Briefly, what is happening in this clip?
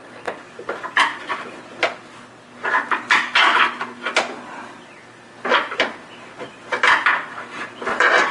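Hose clamp pliers and a spring hose clamp clinking and scraping as the lower radiator hose is worked off the radiator outlet: a string of irregular short metallic clicks and rubbing scrapes.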